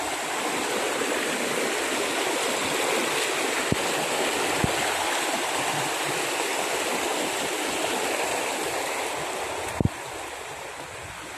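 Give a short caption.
A shallow stream rushing steadily over rocks and small cascades.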